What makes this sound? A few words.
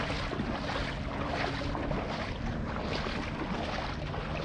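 wading footsteps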